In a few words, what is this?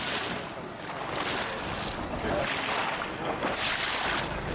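waves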